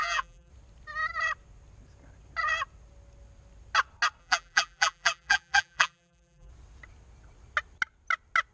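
Turkey yelping: three short, wavering calls, then two fast runs of loud, sharp yelps at about five a second, the second run starting about seven seconds in.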